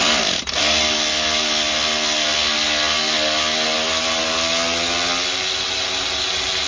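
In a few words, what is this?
electric ratchet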